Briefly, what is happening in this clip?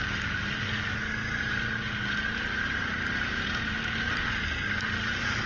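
ATV engine running at a steady trail pace, heard from on board the quad, with a steady high whine over the engine note.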